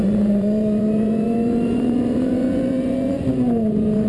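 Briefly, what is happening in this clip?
Lotus Elise SC's supercharged four-cylinder engine heard from inside the cabin at speed on track.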